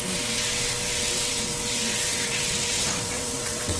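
Steady hissing background noise of a warehouse with a faint constant hum, and a light tick near the end.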